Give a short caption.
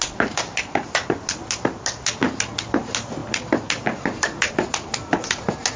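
Fraternity step routine.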